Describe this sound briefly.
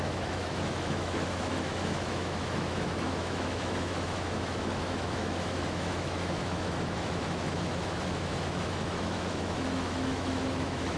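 Gyrocopter in flight: its engine and pusher propeller running at a steady cruise drone, with rushing wind from the open cockpit.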